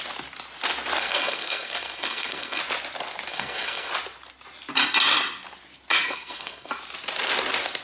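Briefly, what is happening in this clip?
Sheets of packing paper rustling and crinkling as plates are wrapped one after another, with a few sharp clinks and knocks of the plates.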